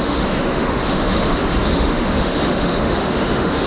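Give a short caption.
Steady low wash of ocean surf, swelling now and then, under a dawn bush chorus of many tiny high chirps.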